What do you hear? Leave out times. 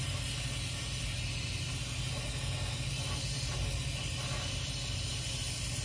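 Brazing torch flame burning steadily with a low rumble and hiss as it heats a copper refrigerant line joint while brazing rod is fed in.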